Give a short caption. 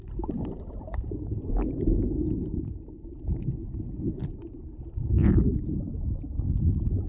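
Underwater swimming heard from below the surface: muffled, low rumbling surges of moving water and bubbles from kicking strokes, with scattered clicks.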